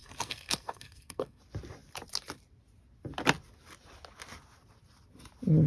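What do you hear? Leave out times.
Soft paper and fabric rustling: a torn paper wrapper and folded cotton fabric being handled and unfolded, in scattered short crinkles with a couple of brief pauses.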